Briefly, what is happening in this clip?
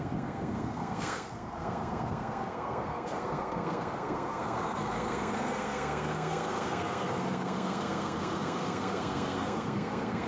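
Fire truck's diesel engine running, heard from inside the cab as the truck drives slowly and manoeuvres, its pitch rising and falling with engine speed.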